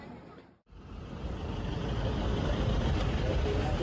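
A brief dropout about a second in, then street traffic noise: a steady rumble of road vehicles passing, building up over a second or so and then holding.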